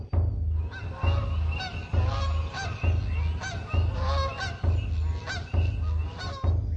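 A flock of geese honking, many overlapping calls starting about half a second in and stopping near the end, over a steady low drum beat.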